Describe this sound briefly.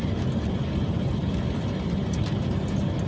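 Road traffic idling at a red light, heard from inside a car: a steady low engine rumble from the surrounding motorcycles and cars.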